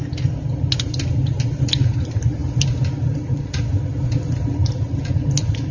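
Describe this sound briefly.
Steady low rumble of a car idling, heard from inside the cabin, with scattered light clicks and ticks throughout.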